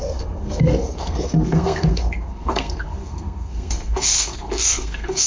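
Liquid cleaner being squirted from a plastic bottle in a bathroom: a few soft knocks, then three short hissing squirts about half a second apart near the end.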